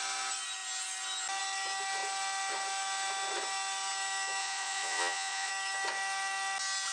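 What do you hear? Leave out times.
Corded electric angle grinder with a sanding disc running steadily while sanding pine boards, a constant motor whine with the rasp of the disc rubbing on the wood.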